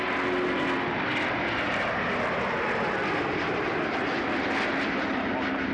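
Airbus A350's twin Rolls-Royce Trent XWB turbofans at takeoff power as the airliner climbs out. A loud, steady jet rush with a tone that slides slowly lower as it passes.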